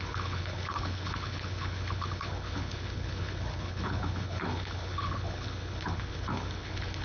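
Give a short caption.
Shrimp sizzling in oil in a HexClad hybrid stainless-steel pan, over a steady low hum. Scattered sharp clicks come from tongs tapping the pan as the shrimp are turned.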